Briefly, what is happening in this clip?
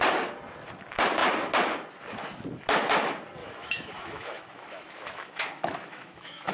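Firearm shots from a competitor running a 3-gun stage. They come in quick pairs and short strings.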